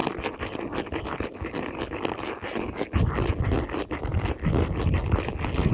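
Horse's hooves on a gravel track: a dense, irregular run of clicks and scrapes. From about halfway, a low rumble of wind on the microphone joins in and grows.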